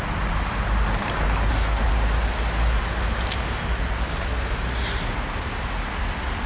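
Steady outdoor rumble of city traffic, with wind buffeting the microphone, and one brief sharp click about halfway through.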